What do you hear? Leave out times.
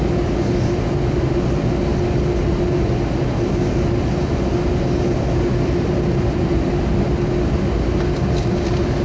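Airbus A321 jet engines heard from inside the cabin, a steady idling hum with a constant low tone.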